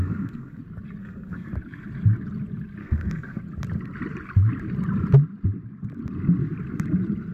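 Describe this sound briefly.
Muffled underwater sound heard through a camera housing: a steady low rumble of moving water with scattered clicks and knocks, and bubbling from a snorkeler swimming close by.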